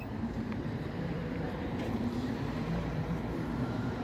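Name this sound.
bus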